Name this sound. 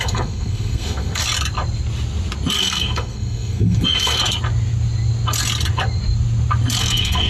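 ratchet wrench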